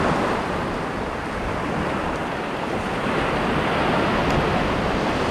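Ocean surf breaking and washing up on a sandy beach in a steady wash of noise, with wind rumbling on the microphone.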